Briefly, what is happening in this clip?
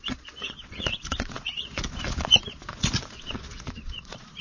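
A brood of baby chicks peeping continuously: many short, high chirps overlapping without a break.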